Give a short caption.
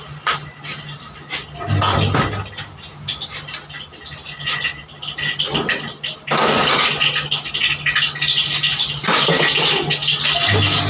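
Salted Spanish mackerel frying in oil in a wok.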